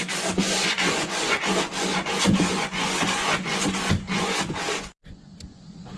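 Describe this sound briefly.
Sandpaper scraping rapidly back and forth over oak, sanding down dried grain filler.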